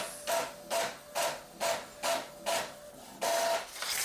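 Epson XP-5200 inkjet printer printing a page: the print-head carriage makes short, even sweeps about twice a second, each with a whirring tone. Near the end comes one longer run as the sheet feeds out.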